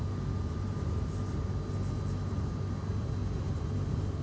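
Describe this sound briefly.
Steady low hum and rumble of room background noise, with faint scratches of a marker writing on a whiteboard.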